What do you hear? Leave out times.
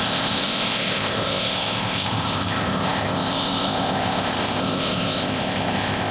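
Brush cutter engine with a nylon trimmer line running steadily at cutting speed through short grass.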